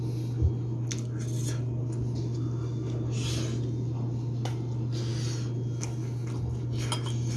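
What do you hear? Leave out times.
Metal spoon scraping and clinking against a black coated pan as kimchi fried rice is scooped up, in scattered short clicks throughout.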